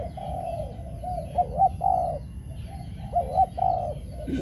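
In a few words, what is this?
dove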